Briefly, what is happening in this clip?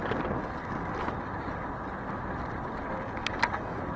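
A bicycle riding through city traffic, with wind rushing over the microphone, road and traffic noise, and frequent sharp clicks and knocks.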